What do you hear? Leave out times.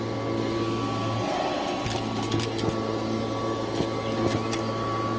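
Kirby Heritage II upright vacuum cleaner running steadily over a rug. Its motor hum shifts at times, with a few sharp crunching clicks from debris being picked up.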